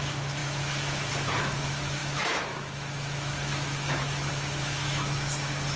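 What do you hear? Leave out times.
LBL Brenta sawmill log line running: a steady low machine hum, with metallic clanks and knocks as logs are handled on the chain conveyors and log turners.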